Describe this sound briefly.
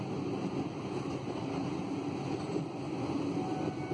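Train running on the rails, heard from on board: a steady running noise with a high, steady whistling tone that comes and goes a few times.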